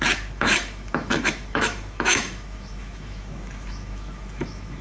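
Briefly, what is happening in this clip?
Kitchen knife peeling and cutting red onions on a plastic cutting board. Scattered knocks of the blade on the board.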